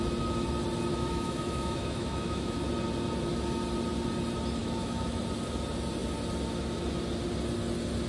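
Hydraulic scrap-metal baler's pump and motor running, a steady hum with a few constant whining tones over an even rushing noise.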